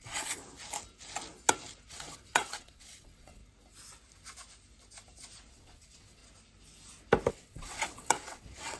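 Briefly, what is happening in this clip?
A metal spoon stirring and mashing crumbly cottage cheese in an enamel bowl.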